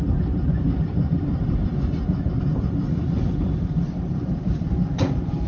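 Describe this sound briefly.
Eizan Electric Railway electric train running along the track, heard from inside the front of the car: a steady low rumble of wheels and running gear.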